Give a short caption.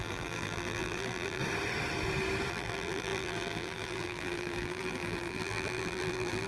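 Kubota M6040SU tractor's four-cylinder diesel engine running steadily under load as it pulls a rotary tiller through flooded paddy mud, its hum wavering slightly in pitch and growing a little louder as the tractor nears.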